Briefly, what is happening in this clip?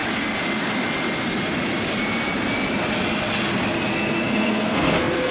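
Widebody jet airliner engines. The first part is a departing twinjet's fading rumble.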